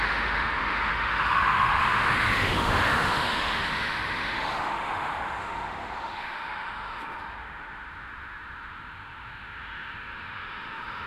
lipperscheid, E421, traffic
At the regional highway E421 on a Saturday evening. The sound of different kind of cars and a motorbike passing by in both directions of the street.
Lipperscheid, E421, Verkehr
Auf der Regionalstraße E421 an einem Samstagabend. Verschiedene Geräusche von Autos und ein Motorrad, die in beide Richtungen der Straße fahren.
Lipperscheid, E421, trafic
Sur la route régionale E421, un samedi soir. Différents bruits d’automobiles et une moto qui passent sur la route dans les deux sens.
Project - Klangraum Our - topographic field recordings, sound objects and social ambiences
Luxembourg, 3 August 2011